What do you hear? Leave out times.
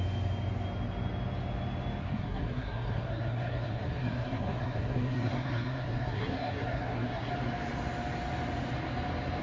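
NJ Transit commuter train of Comet coaches pulling out of the station: a steady rumble of wheels rolling over the rails as it accelerates.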